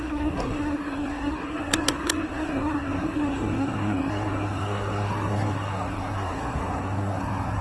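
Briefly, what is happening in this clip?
Mountain bike rolling along a gravel trail, with tyre crunch, a steady rushing noise, and scattered clicks and rattles from the bike and the bag-strapped action camera jolting over the ground.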